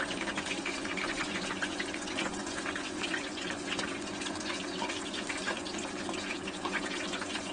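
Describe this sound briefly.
Chicken pieces deep-frying in a small pot of hot oil, sizzling and crackling steadily as chopsticks stir them, over a faint steady hum.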